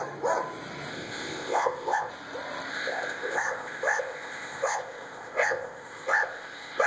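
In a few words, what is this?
dog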